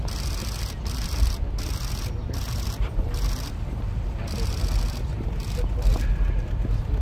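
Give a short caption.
Outdoor ambience of a steady low rumble with faint murmured voices.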